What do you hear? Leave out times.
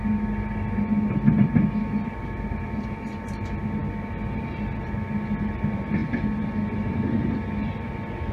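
Running noise inside a coach of an electric Class 91-hauled express train on the move: a steady low rumble from the wheels and track under a constant electrical hum.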